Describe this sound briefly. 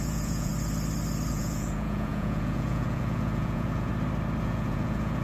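Truck engine running steadily.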